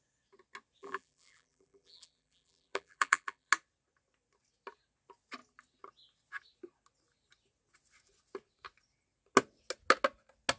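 Red plastic trim removal tool prying at an alloy wheel's centre cap: scattered clicks and taps of plastic on plastic and metal, with a louder cluster of clicks near the end as the cap is pulled free by hand.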